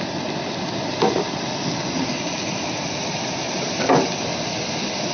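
Cooking on a gas camp stove: a steady hiss from the burner and the simmering pot, with a few sharp knocks of cookware, the loudest about four seconds in.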